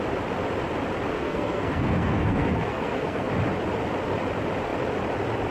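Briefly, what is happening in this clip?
Steady rushing background noise.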